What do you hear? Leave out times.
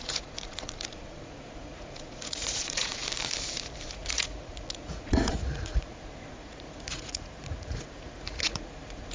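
Thin plastic bread wrapper crinkling and rustling in the hands in irregular bursts.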